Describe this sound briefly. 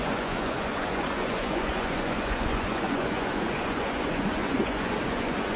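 Shallow river rapids rushing steadily over stones, a continuous loud wash of water.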